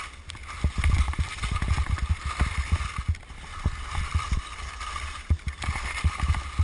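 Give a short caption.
Wind buffeting a helmet-mounted action camera's microphone, with telemark skis scraping over hard, icy snow.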